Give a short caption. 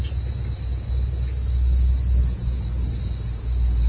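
Steady, high-pitched chorus of insects.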